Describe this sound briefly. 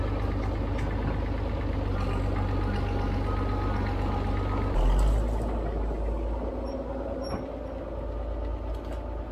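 International TD9 crawler bulldozer's diesel engine running steadily under load as the machine pushes through dense brush, with a few bursts of crackling and snapping branches.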